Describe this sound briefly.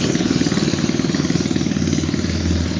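Engine of a passing motor vehicle.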